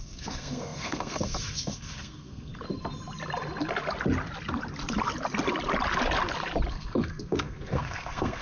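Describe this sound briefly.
Scattered knocks, clicks and bumps of fishing gear being handled in a plastic sit-on-top kayak.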